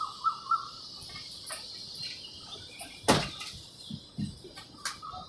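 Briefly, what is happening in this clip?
Many birds chirping together in the trees, a dense high chorus, with a few sharp clicks now and then.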